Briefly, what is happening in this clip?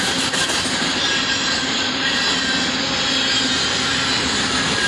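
Freight train of covered hopper cars rolling past close by.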